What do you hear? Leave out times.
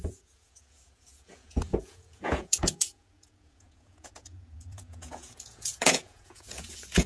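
Plastic shrink wrap being cut and pulled off a boxed album: scattered crinkling and rustling, with a few short knocks and clicks as the box is handled on the table.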